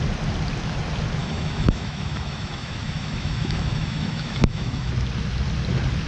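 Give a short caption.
Light steady lapping of water against a bass boat's hull, broken by a few sharp clicks.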